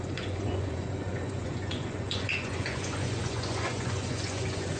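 Pieces of egg-and-flour-coated salt cod frying in hot oil in a pan, a steady sizzle. A few light clicks of a fork in the pan come about halfway through.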